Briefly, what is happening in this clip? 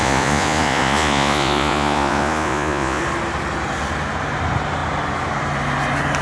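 Road traffic on the adjacent highway: a steady wash of vehicle engine hum and tyre noise as cars, a van and a motorcycle go by.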